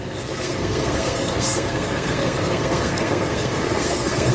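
Mutton with onions and ginger-garlic paste sizzling steadily in oil in a pot on a gas stove during the bhuna (browning) stage, a constant hiss.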